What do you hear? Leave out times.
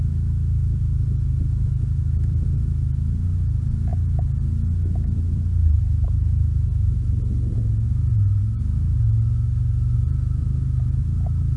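ATV engine running steadily during a ride, a low, even drone that shifts slightly in pitch.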